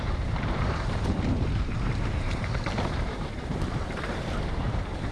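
Wind rushing over the camera microphone on a mountain bike descending a dirt trail, with the rumble of the tyres and scattered small knocks and rattles from the bike.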